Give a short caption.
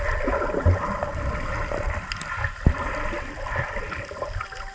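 Water sloshing around a GoPro Hero7 at the surface.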